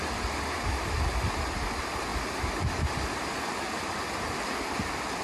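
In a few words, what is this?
surf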